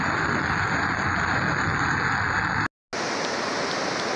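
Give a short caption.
Steady rushing noise of a swollen, muddy river in flood.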